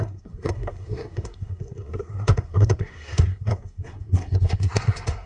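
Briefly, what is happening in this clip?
Scattered small clicks, taps and rattles of hands working plumbing fittings in a cramped sink cabinet: a braided supply hose being threaded by hand onto a shutoff valve.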